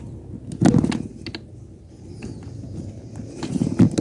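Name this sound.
air rifle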